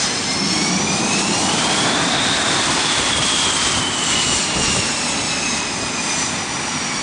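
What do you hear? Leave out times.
F/A-18 Super Hornet twin turbofan jet engines running, a high whine over a steady rush.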